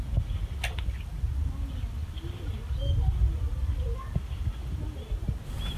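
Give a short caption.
Outdoor ambience: an uneven low rumble of wind on the microphone, with a few light knocks and faint, brief bird chirps.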